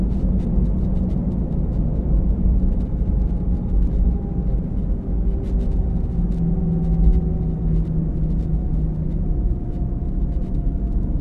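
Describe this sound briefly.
Airbus A319's CFM56 jet engines at taxi power, heard from inside the passenger cabin: a steady low rumble with faint engine tones that drift slightly in pitch.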